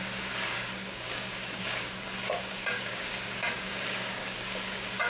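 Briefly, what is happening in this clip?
Diced ham and potatoes sizzling as they fry in a heavy black pot, stirred with a wooden spatula.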